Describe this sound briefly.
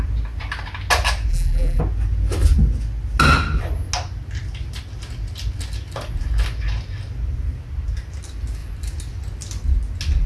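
Small clicks and taps of a hex-bit driver and screws as the screws come out of a motorcycle's aluminium clutch cover.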